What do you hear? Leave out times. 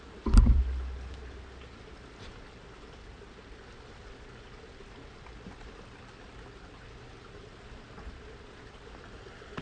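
Steady rushing background with handling sounds from a glass terrarium bowl being worked by hand.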